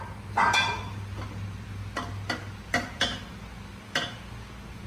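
Light knocks and clicks as a glass oil bottle is set down on the counter and a non-stick frying pan is handled on a gas hob's grate. The clicks are scattered and the loudest come about a second in, over a low steady hum.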